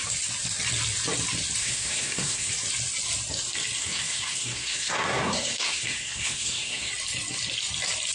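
Hot tempering oil sizzling steadily in a nonstick kadai as chopped onion is tipped in and stirred with a wooden spatula, with a brief louder scrape about five seconds in.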